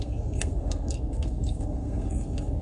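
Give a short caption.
Foil-paper burger wrapper crinkling as a bite is taken from a hamburger.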